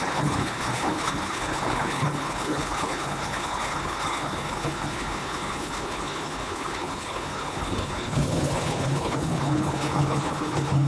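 AAC block crusher machine, driven by an electric motor, running with a steady loud mechanical drone and hum. It grows louder and rougher about seven and a half seconds in.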